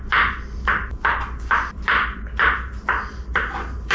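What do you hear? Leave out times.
Small kitchen knife chopping mushrooms on a cutting board.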